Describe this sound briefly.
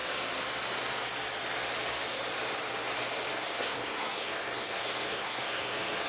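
Eureka Flash corded stick vacuum running on its low setting, the motorized brush roll turning as the floor head is pushed back and forth over a floor mat. A steady rushing of motor and suction with a steady high whine over it.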